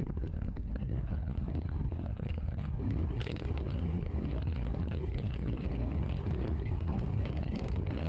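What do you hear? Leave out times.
Wind rushing over the microphone of a camera on a Honda Varadero motorcycle while riding, with road and engine rumble underneath.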